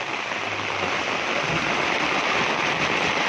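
Heavy rain falling on a sheet of standing floodwater, a steady hiss that grows slowly louder.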